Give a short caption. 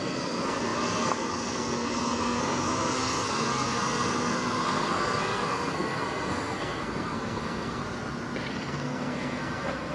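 Steady rumble and hiss of idling diesel semi trucks.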